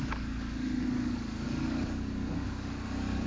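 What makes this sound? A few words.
ATV engine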